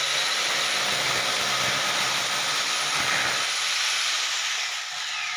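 Power drill boring a hole through the wall for an air conditioner's piping, running steadily at full speed with a high whine, then easing off and winding down near the end.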